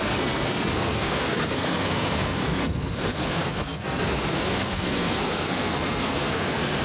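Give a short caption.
Hurricane-force wind and driving rain.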